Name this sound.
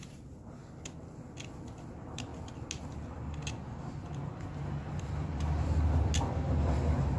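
metal parts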